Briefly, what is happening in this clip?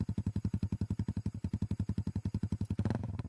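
Suzuki Raider R150 Fi's single-cylinder four-stroke engine running through an SC Project slip-on muffler with its silencer insert removed.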